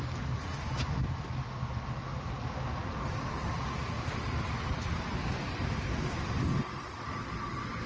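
Steady low rumble of outdoor background noise with a faint steady hum; it swells briefly and then drops suddenly about seven seconds in.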